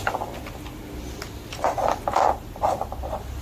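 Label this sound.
cat toy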